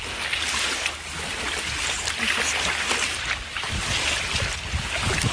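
Wind rumbling on the microphone, gusting harder about four seconds in and again near the end, over a steady hiss of small lake waves washing onto a sandy shore.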